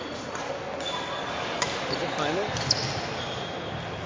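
Badminton play in a large echoing gym: sharp racket-on-shuttlecock clicks, short squeaks of sneakers on the wooden court and dull thuds of footfalls, over background voices from the other courts.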